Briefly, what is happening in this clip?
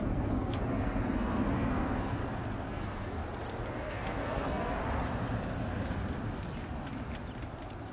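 Airbus A330-300 jet engines at take-off and climb power.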